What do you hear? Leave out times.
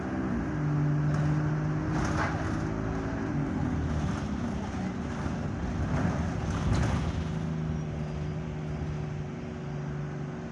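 Alexander Dennis Enviro200 bus engine with Allison automatic gearbox heard from inside the saloon.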